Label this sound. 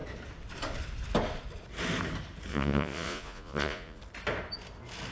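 semi-trailer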